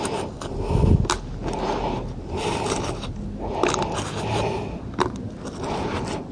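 Rubber-gloved hands scraping rusty debris and small finds off a magnet-fishing magnet: repeated crunching scrapes with about five sharp metallic clicks as bits snap free.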